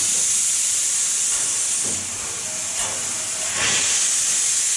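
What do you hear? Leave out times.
A 2-6-6-0 Mallet steam locomotive venting steam in a loud, steady hiss.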